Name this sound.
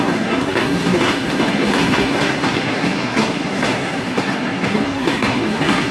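passenger train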